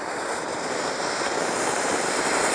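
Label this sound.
firework fountain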